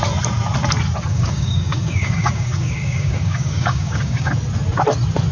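Baby macaque sucking milk from a small carton: scattered soft clicks and smacks, two short falling squeaks about two seconds in, and a sharper click just before the end, over a steady high tone.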